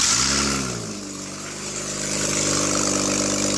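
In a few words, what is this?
car engine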